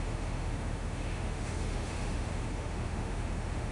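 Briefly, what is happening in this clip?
Truck-mounted crane's engine running steadily during the lift, a loud continuous drone with no breaks.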